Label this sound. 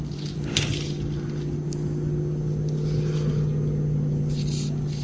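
hum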